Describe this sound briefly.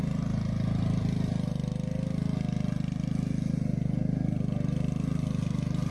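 Walk-behind petrol lawn mower, its small engine running steadily as it is pushed across grass.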